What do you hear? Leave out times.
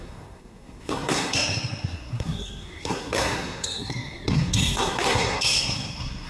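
Squash rally.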